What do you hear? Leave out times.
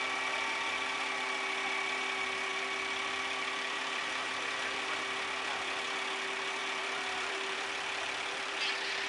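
Fire department ladder truck's engine running steadily, with a steady whine over it as it powers the raised aerial ladder.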